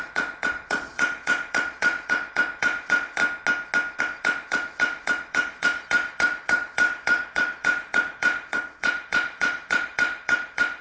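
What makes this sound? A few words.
hammer on anvil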